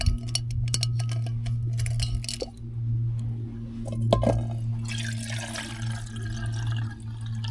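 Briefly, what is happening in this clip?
Clinks and knocks of a kettle and camp cooking gear being handled and set up.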